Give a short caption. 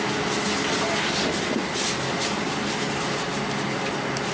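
Kitchen clatter.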